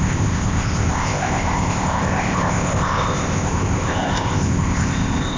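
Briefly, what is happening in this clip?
Steady high-pitched insect chorus trilling without a break.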